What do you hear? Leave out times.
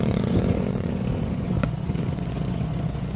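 Small motorcycle engines running steadily while riding, heard from on a moving motorcycle.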